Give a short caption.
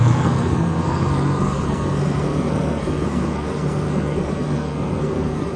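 Sawmill engine running steadily while its new hydraulic feed is tested.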